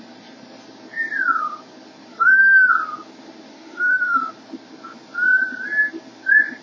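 A person whistling five short, clear notes, each sliding in pitch: the first falls, the middle ones rise and fall, with quiet pauses between them.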